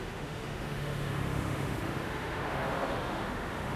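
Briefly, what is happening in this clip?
City street traffic.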